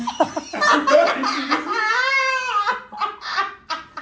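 Group of young women laughing hard, with one long drawn-out high cry about one and a half seconds in, then choppy bursts of laughter.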